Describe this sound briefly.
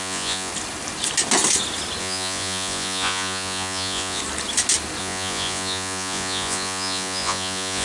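Australian kelpie chewing and crunching a lamb sparerib bone: irregular sharp cracks and clicks.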